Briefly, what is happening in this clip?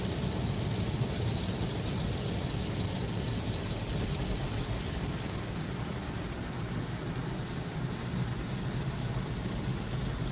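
Automatic car wash heard from inside the car cabin.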